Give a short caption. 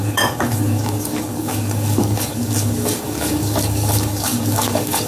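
Gram-flour batter being mixed by hand in a stainless steel bowl: soft squishing strokes, with a few sharp clinks of hand or bangle against the metal. A low pulsing hum runs underneath.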